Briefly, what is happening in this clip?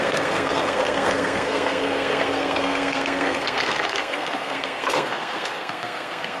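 Model railway trains running on the track: a faint steady hum with a patter of small clicks from the wheels over the rail joints.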